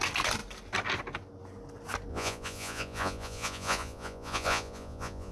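A deck of tarot cards being shuffled by hand, with irregular swishes and taps of the cards. The loudest strokes come just after the start and again about half a second in.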